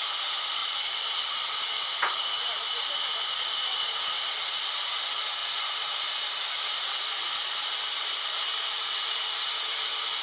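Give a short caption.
Large vertical band saw ripping a log lengthwise: a loud, steady high hiss of the blade cutting through the wood, with a constant high whine from the running saw.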